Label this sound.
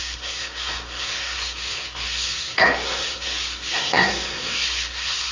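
rag wiping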